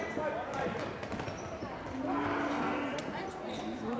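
Voices of people shouting in a sports hall, with one long drawn-out call about two seconds in, and a sharp knock of a ball being kicked near the end.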